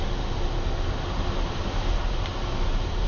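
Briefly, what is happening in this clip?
Steady noise of a road vehicle on the move.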